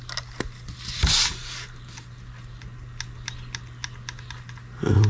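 Handling noise from a small brass model engine on its wooden base as it is picked up and turned: one sharp knock about a second in, then a run of light, irregular clicks and taps.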